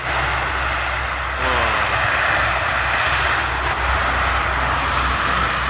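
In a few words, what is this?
road traffic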